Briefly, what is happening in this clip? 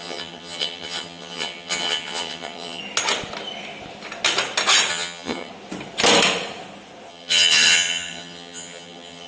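Metal rods of a whelping box's centre partition being pulled out and handled: irregular knocks, clinks and rattles. A few louder clanks ring on briefly.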